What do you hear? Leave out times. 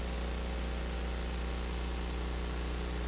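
Steady hiss with a low electrical hum under it, unchanging throughout: background noise of an open audio feed with no program sound.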